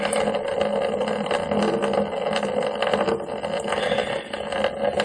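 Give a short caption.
Nasal saline rinse from a squeezed NeilMed squeeze bottle: steady gurgling and breathing as the salt water is forced through the nose and drains out.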